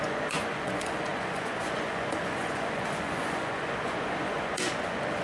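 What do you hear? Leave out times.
Sharp plastic clicks and snaps as a plastic pry tool works around the edge of a Samsung Galaxy Tab 3's case.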